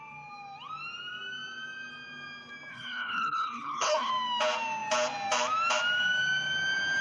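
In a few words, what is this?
fire engine siren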